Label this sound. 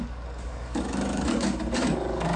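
sewing machine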